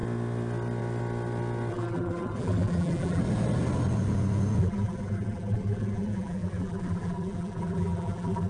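Vehicle engine running at a steady speed while driving, a steady low drone mixed with road noise; its higher overtones fade about two and a half seconds in. Cuts off abruptly near the end.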